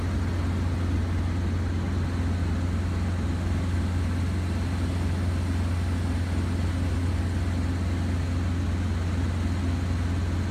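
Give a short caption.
Robinson R22 helicopter in cruise flight, heard from inside the cabin: its engine and rotors make a loud, steady drone with a strong low hum.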